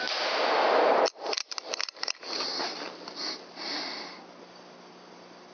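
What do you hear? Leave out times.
Bigmax-X 6.35 mm air rifle firing handmade 2.9 g slugs.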